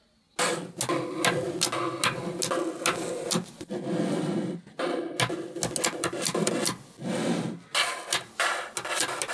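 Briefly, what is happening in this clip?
Small magnetic balls clicking and snapping together as sheets of them are handled, laid down and pressed into place: sharp irregular clicks, with denser rattling stretches where many balls shift at once.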